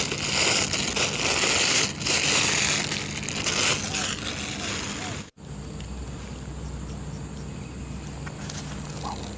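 Close, uneven rustling and crinkling near the microphone, with crackly spikes. It cuts off abruptly a little past halfway, leaving only faint steady outdoor background with a low hum.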